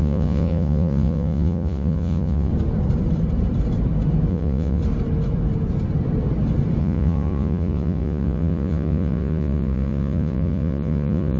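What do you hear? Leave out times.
Cabin noise of a Boeing 737-800 on final approach and landing: a steady rumble of its CFM56 engines and airflow, with a thin steady whine.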